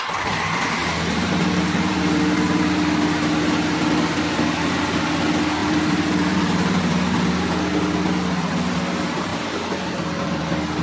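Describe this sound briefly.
MAN diesel engine started by a hand-released spring starter.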